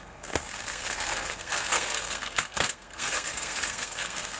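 Plastic courier mailer bag crinkling as it is cut open with scissors and pulled apart, with a couple of sharp clicks.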